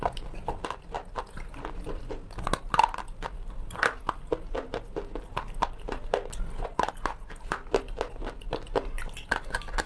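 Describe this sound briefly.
Slate pencil being bitten and chewed close to the microphone.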